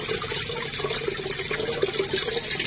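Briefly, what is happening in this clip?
Water pouring steadily into a koi pond from an inflow over the stone edge, a constant splashing.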